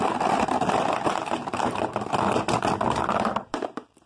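Small hard-plastic toy train figures from a Safari Ltd Toob being dumped out and clattering against each other and the tabletop. The rapid clicking stops about three and a half seconds in with one last sharp click.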